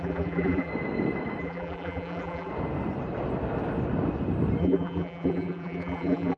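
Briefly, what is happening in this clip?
Rattling and clacking of R160 subway cars running past close by along an elevated platform, their wheels beating over rail joints.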